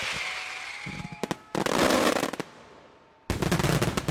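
Mascleta fireworks: dense volleys of bangs and crackling. The fireworks come in two sudden loud barrages, each about a second long, one about two seconds in and a louder one about three and a half seconds in. A faint whistle fades out at the start.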